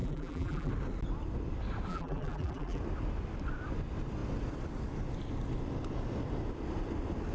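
Motorcycle running steadily at riding speed, with a dense, steady rush of wind and road noise.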